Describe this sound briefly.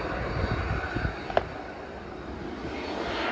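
Jet engines of a Boeing 737 airliner running at power on its takeoff roll, a steady roar with a faint whine. Gusts of strong wind buffet the microphone with low rumbles throughout.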